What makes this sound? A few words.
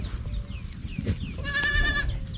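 goat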